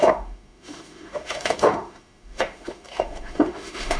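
Pages of a spiral-bound coloring book being turned and handled: several short paper rustles and flaps.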